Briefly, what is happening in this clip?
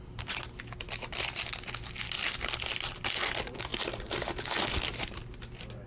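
Foil wrapper of a baseball card pack torn open and crinkled by hand.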